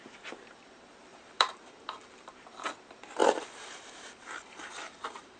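A paintbrush tapping and scraping in a plastic bowl of glue. Scattered light taps lead to a sharp click about a second in, then a louder knock about three seconds in, followed by a couple of seconds of rubbing.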